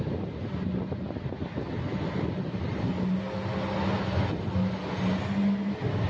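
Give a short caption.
Caterpillar 773E rigid haul truck's diesel engine droning as the truck drives past on a wet dirt road.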